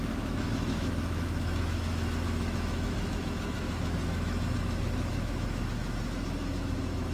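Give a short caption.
City transit bus engine idling at a stop with a steady low hum.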